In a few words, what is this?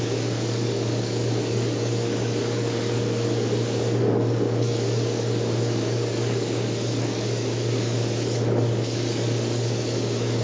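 spray gun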